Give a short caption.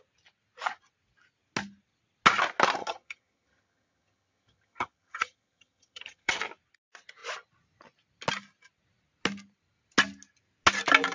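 Machete striking and splitting bamboo poles: a run of sharp, irregular cracks and knocks as the blade bites and the culm splits.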